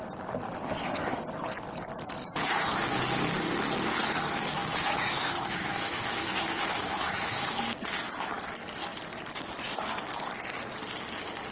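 Tomato sauce simmering and bubbling in a frying pan as it reduces and thickens, with a silicone spatula stirring through it. It grows louder about two and a half seconds in.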